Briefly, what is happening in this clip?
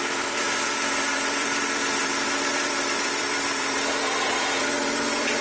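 Craftsman bandsaw switched on and running, the blade cutting through a white plastic block.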